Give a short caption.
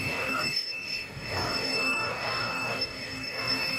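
Handheld electric blower aimed at close range: its motor spins up to a steady high whine while air rushes in gusts.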